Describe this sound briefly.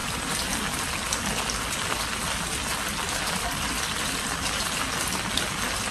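Steady rain falling on glazed earthenware jangdok crocks and their lids, with scattered single drops ticking on the pottery.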